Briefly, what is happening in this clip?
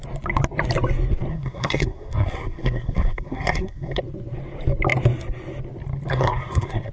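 Underwater noise picked up by a handheld camera: the scuba diver's exhaled bubbles rumble and gurgle in irregular surges, with frequent sharp clicks and knocks as the camera and dive gear knock together.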